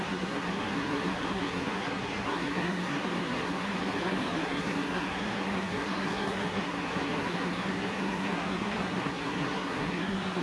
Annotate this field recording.
Seoul Express Bus Terminal, Riding Platform, Bus Arrival